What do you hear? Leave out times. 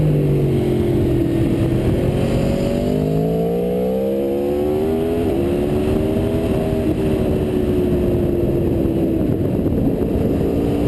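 Aprilia Tuono V4R's V4 engine heard from an onboard camera at riding speed.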